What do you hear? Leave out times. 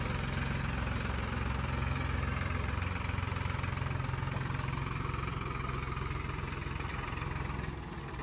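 Diesel tractor engines running hard at high throttle during a tochan tug-of-war pull.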